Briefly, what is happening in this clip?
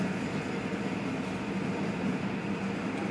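Pipe bending machine running with a steady hum.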